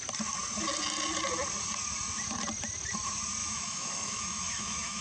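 Insects trilling steadily over a low rumble. About half a second in there is a brief pitched sound, followed by a few sharp clicks.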